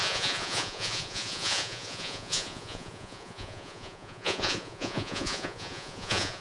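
Irregular soft knocks, clicks and rustles over a steady low hum and tape hiss, with a sharper knock about six seconds in.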